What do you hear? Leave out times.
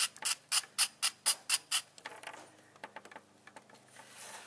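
Hand socket ratchet clicking as bolts on the timing chain tensioner are undone, with scattered metallic clinks and knocks of tools.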